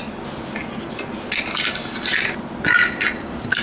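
Plastic-wrapped merchandise and photocards being handled and set down on a cutting mat: several short plastic crinkles and light taps at uneven intervals, the loudest about two and a half seconds in.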